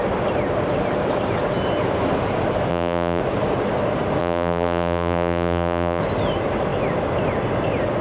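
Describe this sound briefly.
Freight train of autorack cars rolling past at a steady pace, with a continuous, even sound of steel wheels on rail.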